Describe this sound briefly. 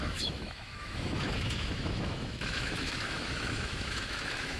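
Downhill mountain bike running fast down a dirt and gravel trail: wind rushing over the mounted camera's microphone together with tyre roar, and frequent sharp clacks and rattles from the bike over bumps.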